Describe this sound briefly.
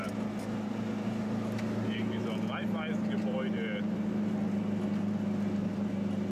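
Goggomobil microcar's air-cooled two-stroke twin engine running steadily under way, heard loud from inside the small car's cabin.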